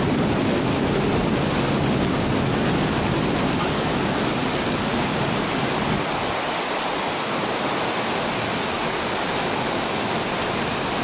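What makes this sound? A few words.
rain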